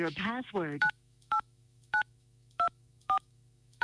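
Telephone keypad tones: five short two-tone DTMF beeps, about half a second apart, as a phone number is dialled to call back a dropped caller. A faint steady low hum runs underneath.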